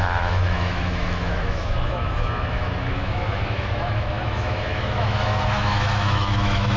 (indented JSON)
{
  "title": "Silverstone Circuit, Towcester, UK - british motorcycle grand prix 2022 ... moto three ...",
  "date": "2022-08-05 13:09:00",
  "description": "british motorcycle grand prix ... moto three free practice two ... dpa 4060s on t bar on tripod to zoom f6 ...",
  "latitude": "52.07",
  "longitude": "-1.01",
  "altitude": "157",
  "timezone": "Europe/London"
}